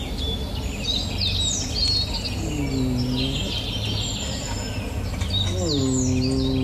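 Budgerigar chatter: quick, high chirps and squeaks keep going throughout. A lower, drawn-out humming tone sounds twice, briefly about two and a half seconds in and for over a second about five and a half seconds in.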